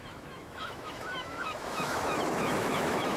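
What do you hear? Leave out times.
Surf and wind on the microphone in swelling gusts. Over them a bird calls in quick runs of short repeated notes.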